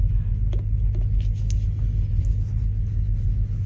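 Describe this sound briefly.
Steady low rumble of a parked truck, heard from inside its cab, with a few short clicks and taps on top.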